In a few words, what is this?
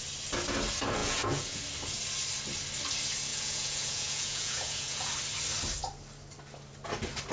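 water tap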